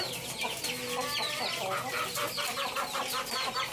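Chickens clucking: a fast, even run of short calls, about five a second.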